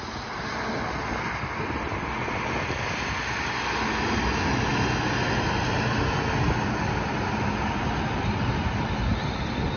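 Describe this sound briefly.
Semi truck's diesel engine pulling away under load, its pitch stepping as it goes through the gears.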